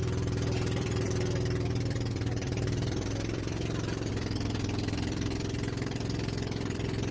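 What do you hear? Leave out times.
Passenger boat's engine running steadily and loudly.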